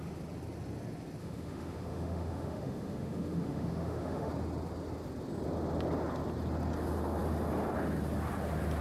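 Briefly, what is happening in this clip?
Four-engine turboprop drone of a low-flying C-130 Hercules.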